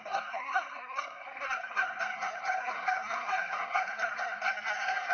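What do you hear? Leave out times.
A goose call blown by hand, imitating Canada geese. It starts with single honks spaced out.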